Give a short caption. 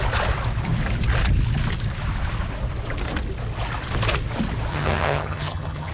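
Wind buffeting the microphone and sea water slapping and splashing around a small fishing boat, over a steady low rumble, with irregular short gusts and splashes.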